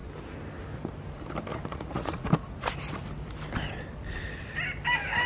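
A rooster crowing: a short call about three and a half seconds in, then a long drawn-out crow near the end. A few scattered knocks come before it.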